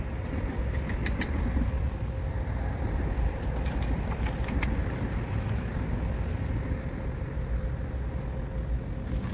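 A few light metallic clicks and handling noises as a compression tester hose is threaded into a spark plug hole on an outboard motor, over a steady low outdoor rumble.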